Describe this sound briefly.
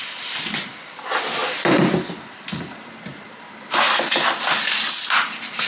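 Desk handling sounds.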